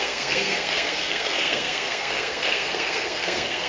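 A pause in the speech: a steady, even background hiss of the hall's room tone, with no voice.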